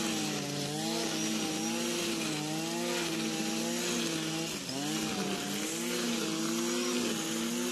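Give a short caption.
Stihl petrol brush cutter running at high throttle while mowing tall grass.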